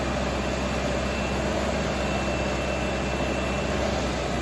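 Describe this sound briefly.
Backhoe loader's 4102 supercharged four-cylinder diesel engine running steadily while the backhoe arm digs. Its note shifts a few times as the arm works.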